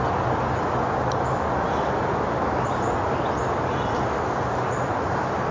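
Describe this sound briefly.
Steady outdoor background noise with faint, brief bird chirps here and there.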